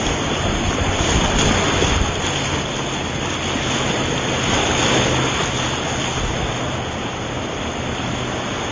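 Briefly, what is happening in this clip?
Whitewater rapids rushing and churning around a kayak as it runs down the rapid, swelling louder several times as it drops through waves.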